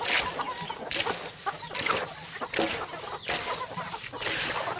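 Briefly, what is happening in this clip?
Hands churning damp sprouted feed in a plastic basin, making a repeated rustling rush each time a handful is lifted and dropped. Chickens cluck now and then in the background.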